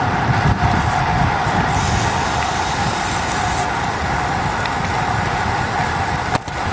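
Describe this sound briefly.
Wind buffeting the microphone of a bicycle-mounted camera on a fast downhill descent, with a steady hum under the rush.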